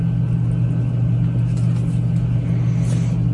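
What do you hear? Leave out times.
A steady low hum, with a few faint soft ticks.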